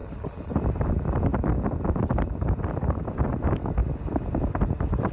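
Wind buffeting a microphone on a moving cart: a loud, rough, gusting rumble that picks up about half a second in.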